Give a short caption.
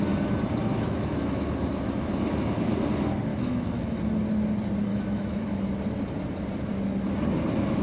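A NABI 416.15 transit bus's Caterpillar C13 inline-six diesel, heard from inside the bus.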